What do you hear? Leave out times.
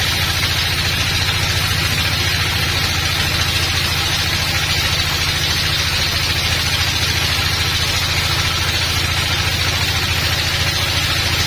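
Large log bandsaw running steadily while resawing a teak log into slabs: a constant machine drone that holds level throughout, with no change in pitch.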